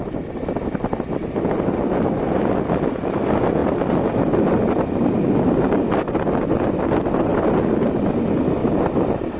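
Wind buffeting the microphone: a loud, steady rumble of rushing air that flickers constantly.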